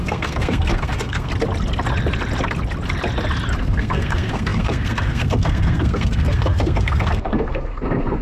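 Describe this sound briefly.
Small skiff under way over choppy water: water slapping against the hull, with wind rushing over the microphone.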